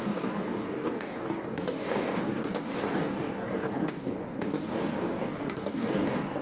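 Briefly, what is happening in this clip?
Aerial fireworks going off all around a city: a dense, unbroken crackle and rumble of many distant bursts.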